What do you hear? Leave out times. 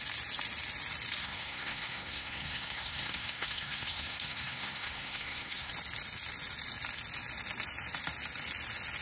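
Ahi tuna steaks searing in hot oil in a cast iron skillet: a steady high sizzling hiss with fine crackles.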